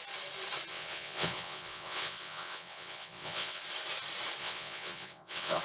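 Plastic roasting bag crinkling and rustling with many sharp crackles as a stuffed duck is pushed into it and handled. It stops briefly near the end.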